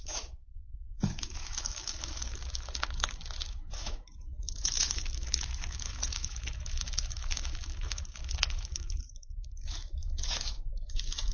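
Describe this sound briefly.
Crunchy bingsu slime being worked by hand, giving a dense crackling crunch. It comes in runs broken by a few brief pauses.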